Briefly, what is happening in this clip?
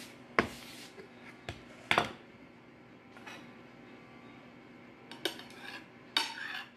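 A metal spoon scraping and clinking against a pot while food is served onto a plate, with several sharp clanks of pots and lids being handled.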